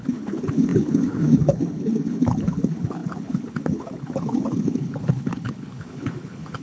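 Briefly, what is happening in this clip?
Sea water sloshing and gurgling around a waterproof camera held at the surface on a landing-net pole. It is low and muffled.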